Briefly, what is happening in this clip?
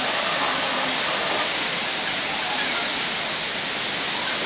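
Heavy cyclone rain falling steadily, a continuous even hiss.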